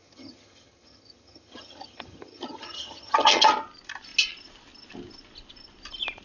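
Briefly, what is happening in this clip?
A faint, steady, high insect chirr, probably crickets, with scattered soft clicks and rustles of plastic bottles and fishing line being handled on grass.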